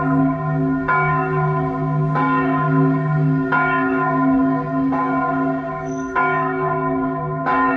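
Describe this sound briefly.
Cathedral church bells tolling a death knell.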